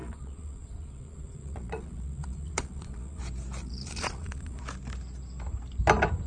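Durian being opened by hand and knife: scattered clicks and crackles from the spiky husk and fibrous flesh, a short knife scrape about three and a half seconds in, and louder handling thumps and rustling near the end.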